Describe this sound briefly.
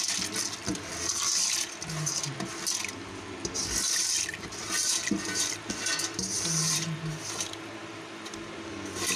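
Hand swishing and rubbing whole masoor lentils in water in a steel pot to wash them.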